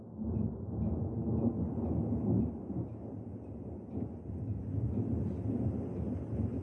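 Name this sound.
thunder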